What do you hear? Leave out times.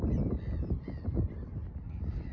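Wind rumbling on the microphone, with a few knocks and faint bird calls like caws above it.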